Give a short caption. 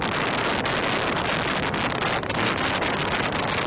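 Heavy wind buffeting on the microphone of a moving motorcycle, a loud steady rush with crackling gusts, over the engine and road noise.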